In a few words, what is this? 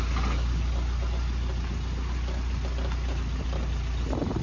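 car engine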